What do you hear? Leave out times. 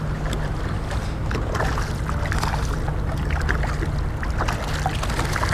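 Water sloshing and splashing against a plastic kayak hull over a steady low rumble.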